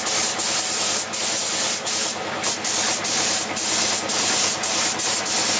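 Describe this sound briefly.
Compressed-air spray gun hissing steadily as it sprays paint, with many brief breaks in the spray. A low steady hum runs underneath.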